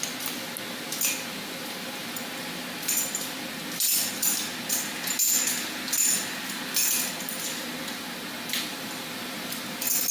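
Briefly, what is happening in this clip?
A dog's claws clicking and scrabbling irregularly on a hardwood floor as it pounces after a laser dot.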